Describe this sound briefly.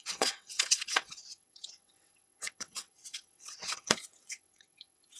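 Hands squishing, poking and stretching slime, giving irregular wet clicks, pops and crackles in clusters.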